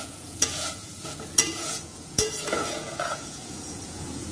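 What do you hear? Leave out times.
Metal spatula stirring vermicelli as it roasts in ghee in a metal saucepan: the strands scrape against the pan and the spatula knocks it in irregular sharp clicks, over a light sizzle.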